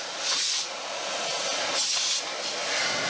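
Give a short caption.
Adam's Air Cannon car dryer blasting air from its hose nozzle onto a wheel to blow off water: a loud rushing hiss that swells and dips as the nozzle moves around the wheel.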